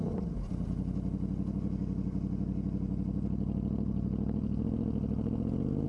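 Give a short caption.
The V4 engine of a 2006 Honda VFR800 Interceptor, fitted with a Two Brothers Racing exhaust, running on the move.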